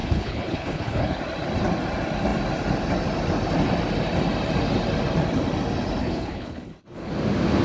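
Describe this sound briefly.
Siemens Vectron electric locomotive and passenger coaches rolling slowly over the station tracks.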